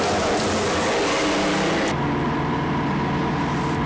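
Hydraulic press running loudly, a dense mechanical noise. About halfway through it changes abruptly, as at an edit, to a steadier hum with a few held tones.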